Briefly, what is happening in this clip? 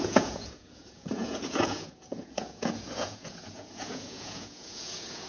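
Handling noise of aluminium LED TV backlight strips and a cardboard box being moved about on a wooden table: scattered clicks, taps and rustles.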